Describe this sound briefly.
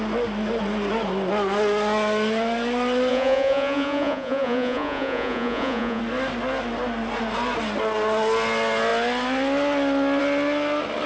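Sports-prototype race car engine pulling hard uphill.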